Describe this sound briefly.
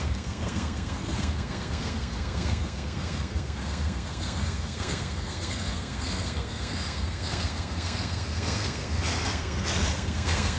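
Loaded aggregate hopper cars of a freight train rolling past close by: a steady low rumble of steel wheels on rail.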